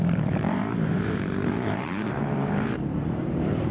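Several enduro motorcycle engines revving hard and unevenly as the bikes climb a muddy bank, their pitch rising and falling with the throttle.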